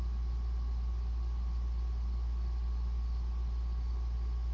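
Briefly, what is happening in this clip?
Steady low background hum with a faint hiss.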